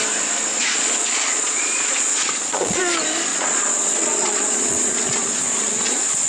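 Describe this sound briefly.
Insects chirring steadily at a high pitch, with a few faint clicks over it.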